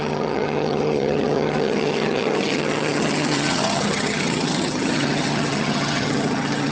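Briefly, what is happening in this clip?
Nanchang CJ-6's nine-cylinder radial engine and propeller on a fast, low flypast.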